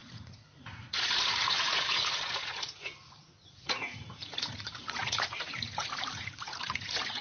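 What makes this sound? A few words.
washing fish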